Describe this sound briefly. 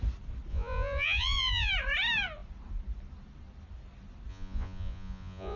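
Cat meowing.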